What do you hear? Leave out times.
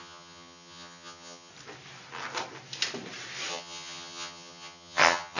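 Shoelaces being tied on a sneaker: scattered light rustles and ticks from handling the laces.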